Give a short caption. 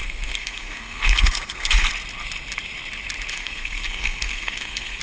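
Mountain bike rolling over a gravel road: steady tyre noise with rattles and sharp jolts from bumps.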